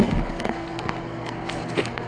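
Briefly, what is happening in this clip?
Handling noise.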